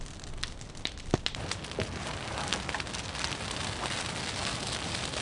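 Campfire hissing and crackling with many small sharp pops, growing busier about halfway through, as it burns down through melting snow.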